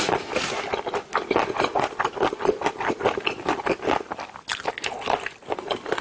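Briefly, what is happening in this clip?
A person chewing a large mouthful of food close to the microphone: a continuous run of wet smacks and small clicks from the mouth.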